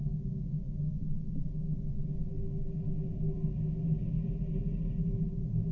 Molėtai, Lithuania, a lamp pole
Matallic lamp pole not so far from a fountain. Geophone recording.